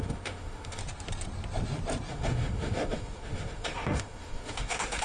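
A roller-ski wheel bracket and its bolt being worked into place on a plastic snowmobile ski: irregular scraping and rubbing with short clicks, and a quick run of sharper clicks near the end.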